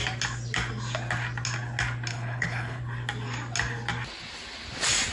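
Metal spoon stirring a drink in a ceramic mug, clinking against the sides about three times a second. A steady low hum under it stops a little past four seconds in, and a brief louder noise follows near the end.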